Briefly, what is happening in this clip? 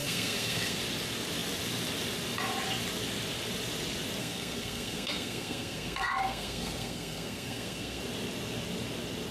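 Shrimp sautéing in a hot frying pan, sizzling steadily.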